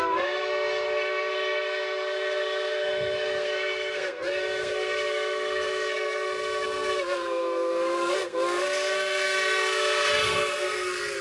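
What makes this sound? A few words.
steam locomotive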